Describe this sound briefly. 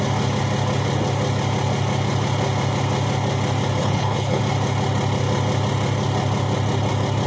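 Cummins diesel engine of a 2008 Ram pickup idling steadily.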